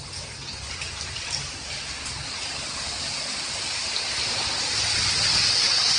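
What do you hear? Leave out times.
Rain falling on shallow floodwater, with dripping and trickling: a steady watery hiss over a low rumble.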